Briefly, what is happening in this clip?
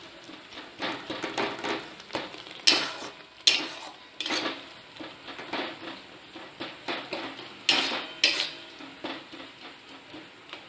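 Flat metal spatula scraping and knocking against a metal kadai as pineapple halwa with sugar and grated khoya is stirred over the flame, with a faint sizzle underneath.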